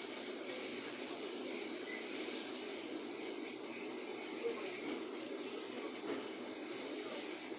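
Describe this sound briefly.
A moving passenger train heard from inside the carriage: a steady rumble of wheels on rail.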